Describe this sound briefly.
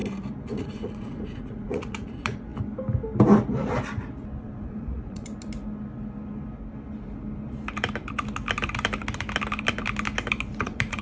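A mechanical keyboard being handled, with a couple of brief rubbing sounds as it is moved on a desk mat.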